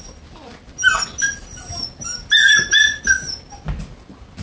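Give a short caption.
German Shepherd puppy giving short high-pitched whimpers and squeals during rough play, in several quick clusters.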